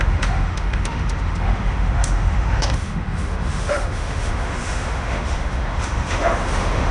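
Steady low wind rumble on the microphone, with scattered light clicks and knocks of fishing tackle being handled and a few short yelps from an animal.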